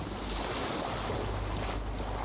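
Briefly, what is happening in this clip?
Fishing boat under way at sea: the inboard engine below deck hums steadily and low under a rush of wind and water, with wind buffeting the microphone.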